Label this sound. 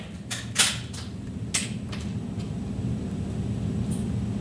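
rifle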